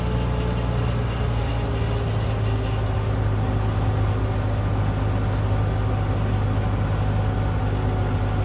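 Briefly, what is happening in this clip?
Farm tractor engine running steadily at road speed, heard from the tractor, with a strong steady low hum.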